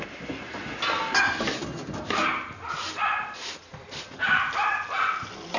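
Stiff brush scrubbing a long trough in short strokes, with several animal calls from the penned livestock over it, the calls being the loudest thing, in three groups about a second apart.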